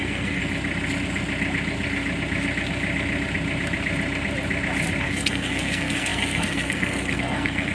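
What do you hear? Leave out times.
An engine running steadily at an even speed, a constant drone with a low hum that does not change.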